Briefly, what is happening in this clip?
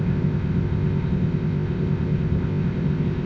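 Cabin noise inside an Airbus A320neo taxiing, its CFM LEAP-1A turbofan engines running steadily at low thrust: a steady hum with a few held tones.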